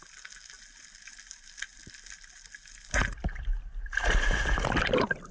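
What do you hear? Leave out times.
A faint underwater hiss with scattered small clicks.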